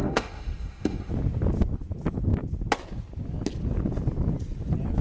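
Boomville consumer fireworks going off: a string of separate sharp bangs, about five, spaced a second or so apart, with the loudest near the end, over a steady low rumble.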